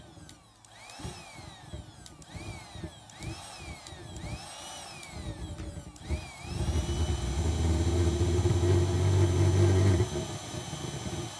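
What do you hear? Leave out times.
A handheld electric blower is revved in short pulses into a homemade pulsejet's intake.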